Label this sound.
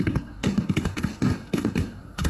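popcorn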